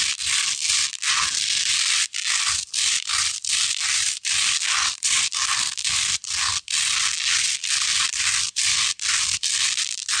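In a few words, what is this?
velcro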